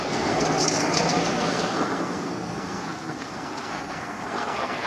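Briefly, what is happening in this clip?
A car's engine running hard as the car drives past on a dirt road, with the hiss of its tyres on the loose surface.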